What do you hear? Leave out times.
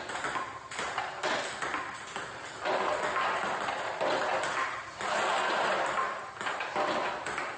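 Table-tennis rally: the celluloid ball clicking off rubber-faced bats and bouncing on the table in a steady back-and-forth rhythm of topspin returns, without a break.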